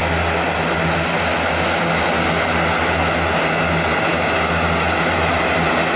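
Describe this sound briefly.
Dornier 328-100's twin turboprop engines running at taxi power: a steady low propeller hum under a turbine hiss, growing gradually louder as the aircraft approaches.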